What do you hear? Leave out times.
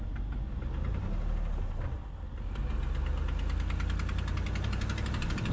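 2016 Ram 2500 pickup engine running with a sharp, fast ticking from a leaking exhaust manifold, a leak that is getting worse.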